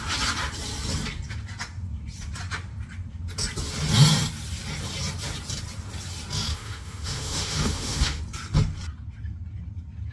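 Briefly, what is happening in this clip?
Tap water running into a sink while dishes are hand-washed, with scattered clinks and knocks of dishware, one sharp knock standing out.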